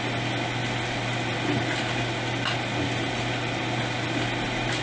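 Steady hiss with a low constant hum, broken by a single short click a little past halfway.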